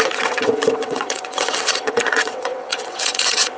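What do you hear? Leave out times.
Hand assembly of a metal-frame nightstand: the metal tubes and wood-look shelf panels knock, scrape and click as they are handled and fitted together, with small hardware rattling. The knocks come irregularly, over a faint steady hum.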